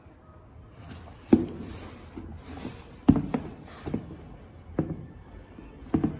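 Handling noise as a pair of knit sneakers is moved about by hand on a cardboard shoe box: soft knocks and rustles, about seven in all. The loudest come about one and a half seconds in and a little over three seconds in.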